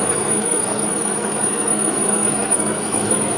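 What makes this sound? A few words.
lathe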